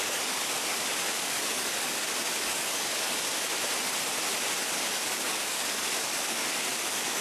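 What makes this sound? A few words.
fountain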